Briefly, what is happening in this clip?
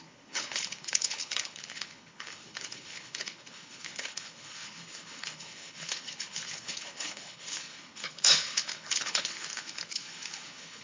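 Clinking and clattering of kitchen utensils and dishes: chopsticks beating eggs in a glass bowl and scattered clicks of cutlery.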